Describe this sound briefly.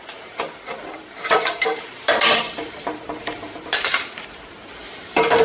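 Cut pieces of 3-inch 304 stainless steel exhaust pipe clinking and knocking together as they are handled and fitted against each other, in irregular light metallic taps, a few with a short ring.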